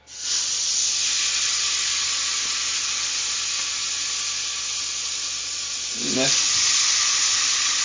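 Raw seasoned chicken sizzling on the hot grill plate of a PowerXL electric indoor grill. A loud sizzle starts suddenly as the first piece goes down and grows louder about six seconds in as a second piece is laid beside it.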